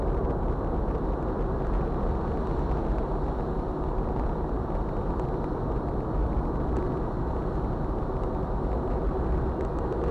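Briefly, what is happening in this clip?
Steady, muffled drive noise inside a moving vehicle's cabin: the engine and tyres running on the road.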